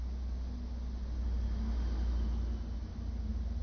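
A steady low rumble that grows a little louder toward the middle and eases slightly near the end, like a vehicle or machinery running in the background.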